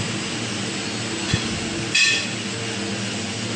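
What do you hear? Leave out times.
Steady machine hum of a restaurant dining room.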